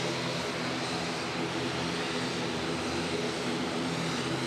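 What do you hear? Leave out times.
ATR-72 twin-turboprop airliner taxiing in close, its propellers running with a steady drone of several pitches that grows slowly louder as it nears.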